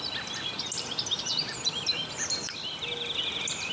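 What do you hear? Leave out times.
Several wild songbirds chirping and calling over a steady outdoor background hiss.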